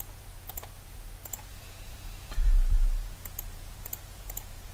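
Computer mouse button clicks: about eight short clicks at uneven intervals while image files are picked one by one to build a multiple selection. A low thump a little past the middle is the loudest sound.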